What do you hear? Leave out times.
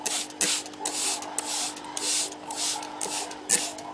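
Plastic trigger spray bottle squeezed over and over, misting water onto seed-starting soil in small pots.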